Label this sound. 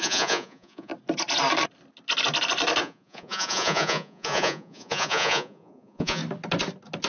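impact driver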